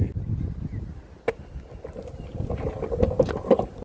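Wind rumbling on the microphone, fading after the first second or so, followed by a few sharp clicks and a faint pitched sound in the second half.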